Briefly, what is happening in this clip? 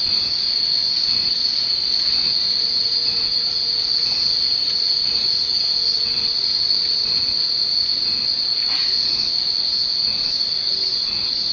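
Cicadas shrilling in a steady, high-pitched chorus.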